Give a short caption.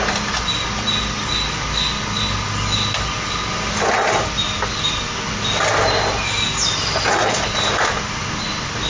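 Hands working a hose down into the engine block's oil-pump plug hole to prime the pump.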